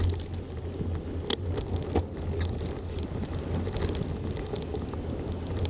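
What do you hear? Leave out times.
Steady wind rush over the action camera's microphone while a mountain bike rides a dirt trail, mixed with tyre noise on the ground and scattered sharp knocks and rattles of the bike over bumps.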